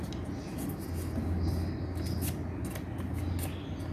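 Crisp paper rustles and scratches as a small square sheet of origami paper is folded in half and the crease pressed down with the fingers, over a steady low hum.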